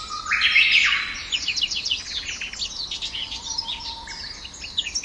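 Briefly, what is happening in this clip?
Several songbirds chirping and singing, short high calls and phrases overlapping.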